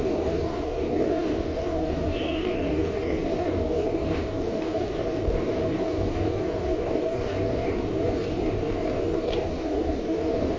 Old Lock near Houtrustweg, Den Haag - hydrophone rec underneath the lock
Mic/Recorder: Aquarian H2A / Fostex FR-2LE
The Hague, The Netherlands, 29 April 2009, 18:40